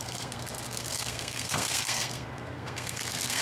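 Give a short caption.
Paper and plastic flower-bunch sleeves crinkling and rustling in irregular bursts as a wrapped bunch of roses is opened by hand.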